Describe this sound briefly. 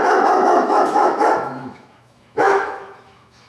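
A dog barking in quick runs of several barks each.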